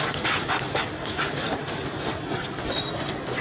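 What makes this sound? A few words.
spatula scraping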